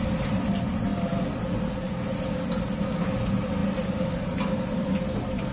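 Jilapi frying in a wide pan of hot oil: a steady hiss over a constant low hum, with a few light clicks as the metal stick knocks the pan.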